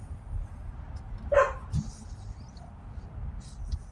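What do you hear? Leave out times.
A dog barking, fainter than the nearby voice.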